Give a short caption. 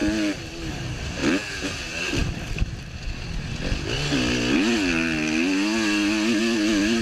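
KTM motocross bike engine, heard from on the bike, revving up and dropping off again and again as it accelerates, shifts and backs off around the track.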